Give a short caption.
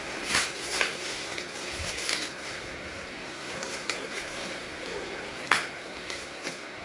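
Plastic bubble wrap being pulled open and unwrapped by hand: irregular crinkling and crackling.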